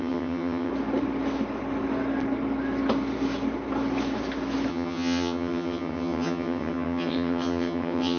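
Battered Oreos deep-frying in a small saucepan of oil, a soft steady sizzle over a steady low hum, with a couple of light clicks.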